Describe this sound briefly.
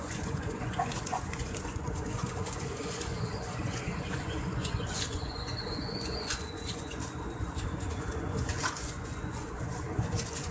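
Airbus A320 cabin noise in flight, a steady drone of engines and air, with scattered crinkles and clicks of plastic food wrapping being handled.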